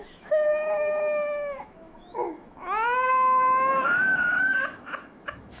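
Stovetop kettle whistling in long held notes that rise in pitch as each begins. The second note jumps to a higher pitch part way through.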